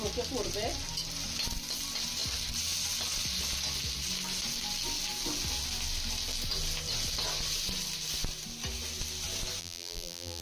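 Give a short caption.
Onions sizzling in hot mustard oil in a pan while being stirred, the spatula scraping and knocking against the pan.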